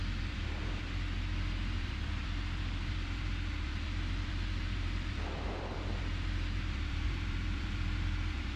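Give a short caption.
Robin DR400 light aircraft's piston engine and propeller droning steadily in flight, heard from inside the cockpit, with a constant low rumble and a rushing hiss of airflow.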